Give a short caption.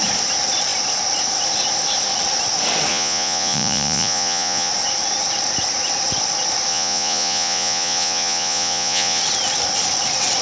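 Steady chorus of insects calling, with a constant high-pitched trill and a lower steady drone underneath.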